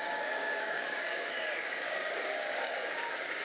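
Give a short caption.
Large audience applauding steadily.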